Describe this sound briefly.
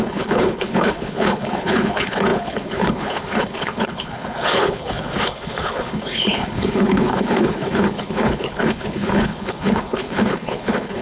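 Close-miked eating sounds from a spoonful of soft, sticky paste: wet lip smacks, tongue clicks and the spoon against the lips. These come as a quick, irregular crackle of many small clicks.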